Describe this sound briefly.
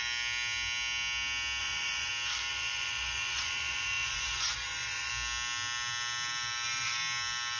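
Electric beard clipper running steadily as it trims along the cheek and jaw line, a constant buzz with a few light clicks.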